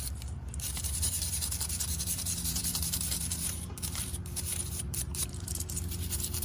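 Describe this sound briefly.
A stiff-bristled golf club brush scrubbing the grooved steel face of a wedge, cleaning dirt out of the grooves.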